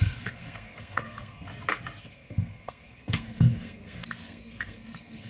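Wooden rolling pin rolling out bread dough on a floured granite countertop, with hands rubbing, lifting and flipping the dough sheet. Scattered light knocks and a few soft thumps, the loudest a little past the middle.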